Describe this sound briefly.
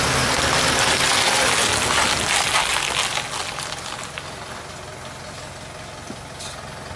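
Mitsubishi Triton dual-cab ute rolling slowly across loose gravel.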